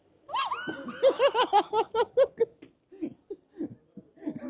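A person laughing hard in rapid rhythmic bursts, a startled reaction to a fright. It begins about half a second in with a high, rising and falling cry that breaks into a quick run of laughs, loudest early on, then goes on in shorter, softer bursts.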